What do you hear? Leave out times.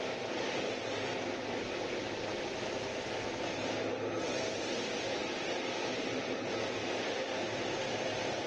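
Drum floor sander running steadily as it is pushed over a wooden floor: a continuous loud machine drone from its motor, drive belts and sanding drum grinding the wood.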